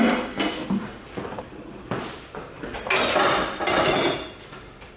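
Manual tire changer worked by hand: a metal clank as the bar and duckbill tool start to move, then about three seconds in a squealing metal-and-rubber scrape lasting over a second as the duckbill is dragged around the wheel rim, lifting the tire bead off.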